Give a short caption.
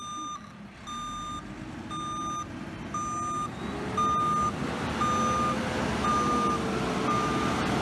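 Front-loading garbage truck's diesel engine running and rising and falling in pitch as it drives.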